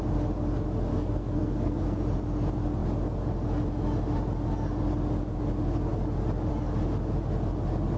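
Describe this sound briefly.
Steady loud drone of a container ship's machinery while under way, heard inside a steel cargo hold: a low rumble with a constant hum running through it.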